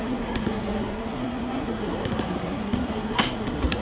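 A few scattered computer keyboard keystrokes and mouse clicks over a steady low electrical hum.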